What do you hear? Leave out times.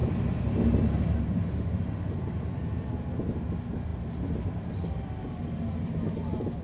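Caterpillar C13 ACERT diesel engine of a NABI 40-SFW transit bus, heard from the rear seats close to the engine.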